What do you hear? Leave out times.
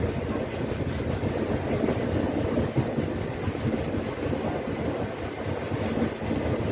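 Passenger train running at speed, heard from inside a coach by an open window: a steady rumble and rattle of steel wheels on the rails.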